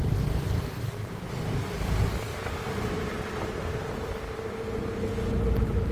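Steady engine rumble and road noise from inside a moving open-sided auto-rickshaw in traffic, with a steady hum running under it and wind and traffic noise reaching in through the open sides.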